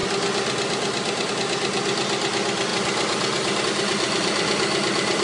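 Subaru EJ22T turbocharged flat-four engine running steadily at idle with a rapid, regular ticking from the valvetrain: hydraulic lifter noise, which the owner hears loudest on the driver's side.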